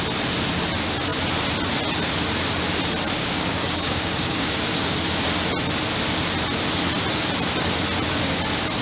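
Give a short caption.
Steady, loud rushing of a fast passenger boat's churning wake and the wind at its stern, with a low engine drone underneath.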